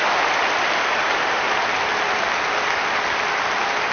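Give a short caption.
A steady, even rushing noise with no voice or tune in it, slowly fading.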